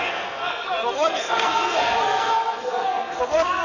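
Several men shouting short coaching calls ("Evo!") over one another from the mat side, with a single thump about three and a half seconds in.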